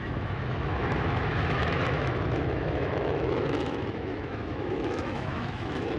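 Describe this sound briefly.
Fighter jet flying a display pass.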